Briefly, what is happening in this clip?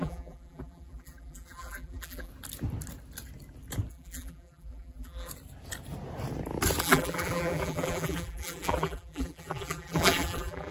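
Shih Tzu chewing and crunching treats, in two long bouts.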